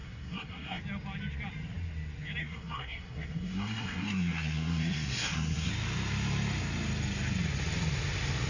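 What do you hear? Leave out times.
Small tractor engine labouring and revving through a mud pit, its pitch rising and falling repeatedly as the rider works the throttle; spectators' voices can be heard underneath.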